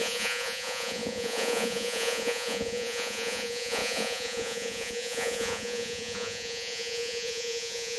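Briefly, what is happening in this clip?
Ridgid 18V cordless NXT 9-gallon wet/dry shop vacuum running with a steady whine.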